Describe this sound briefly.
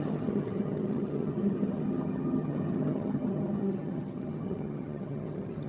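Double-deck electric commuter train running in along a station platform, with a steady low hum of its motors over rumbling wheels and thin high squeals now and then.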